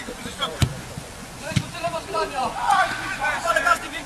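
Two sharp thuds about a second apart, a football being kicked during play, followed by players shouting across the pitch.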